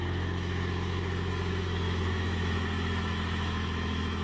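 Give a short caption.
Mahindra 3525 tractor's diesel engine running steadily while the tractor works dirt with a rear box blade. Its engine speed dips and recovers slightly now and then.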